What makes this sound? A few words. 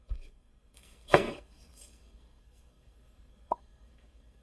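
plastic packaging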